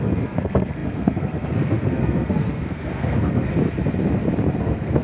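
Wind blowing across the phone's microphone, a loud, gusty low rumble.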